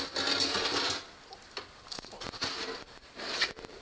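The metal ash pan of a DS wood and coal stove being pulled out along its rails, metal scraping on metal. There is a long scrape in the first second, light clanks after it, and a shorter scrape near the end.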